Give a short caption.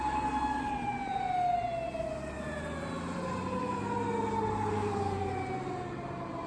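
Fire engine sirens: first a single wailing tone that holds.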